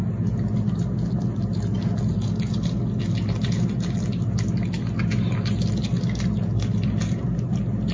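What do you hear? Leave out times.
A small dog eating soft homemade food from a plate: irregular wet mouth clicks and chewing. A steady low hum runs underneath.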